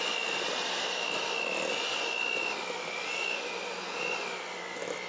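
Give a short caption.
Small Hamilton Beach electric hand mixer running steadily, beaters working through stiff shortbread dough in a stainless steel bowl. Its motor whine wavers up and down in pitch as the dough loads the beaters, with scattered knocks along the way.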